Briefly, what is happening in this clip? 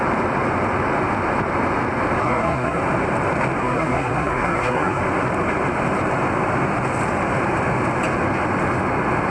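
Steady cabin noise of a Boeing 787-8 Dreamliner in flight: an even rush of airflow and engine noise that holds constant throughout.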